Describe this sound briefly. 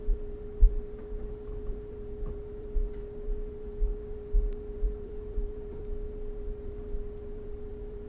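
A steady hum at one pitch, with fainter lower tones beneath it, holding unchanged throughout.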